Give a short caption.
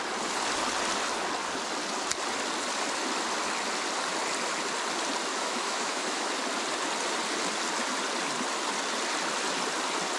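Shallow, rocky mountain trout creek rushing over stones and riffles in a steady wash of water noise.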